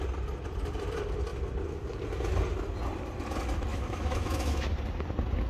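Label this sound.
ambient rumble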